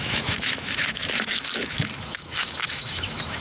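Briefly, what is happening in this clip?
Kitchen knife slicing through a raw red onion, a run of irregular crisp crunching cuts as the blade goes through the layers.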